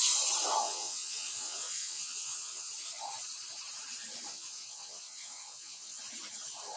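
Black spray paint hissing steadily from the nozzle as it coats a motorcycle side cover. The hiss starts suddenly and eases slightly as it goes on.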